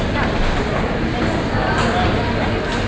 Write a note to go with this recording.
(binaural recording), walking around the recently built departure hall. first approaching a cafe with a snack refrigerator which is oozing its buzz around the terminal. then making my way towards security area with ringing machinery, tumbling crates and impatient conversations.